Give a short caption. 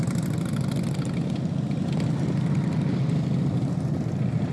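A procession of cruiser motorcycles riding past one after another.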